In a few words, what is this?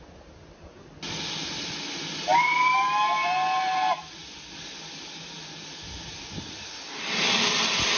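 steam locomotive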